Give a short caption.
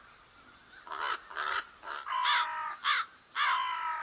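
Crows cawing: runs of harsh caws.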